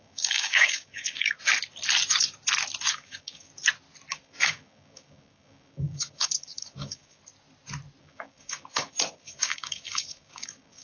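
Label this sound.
slime bag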